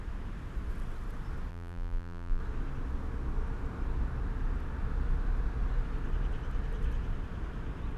Vilvorde, Belgique - Highway overpass
The famous highway overpass called 'viaduc de Vilvorde' or 'viaduct van vilvoorde'. Recorded below the bridge, it's a very-very-very depressive place, especially by winter.
Belgium, 13 August, 08:20